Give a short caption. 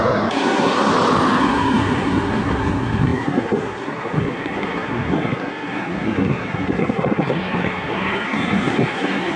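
Airbus A321-211 airliner's CFM56 jet engines on approach and landing.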